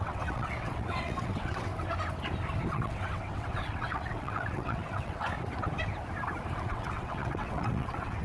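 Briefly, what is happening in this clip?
A large flock of 35-day-old broiler chickens at harvest weight, clucking and calling over one another in a steady, dense chatter of short overlapping calls.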